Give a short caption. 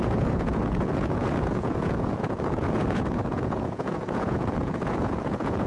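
Steady rush of wind through an open back window of a car at road speed, with road noise underneath.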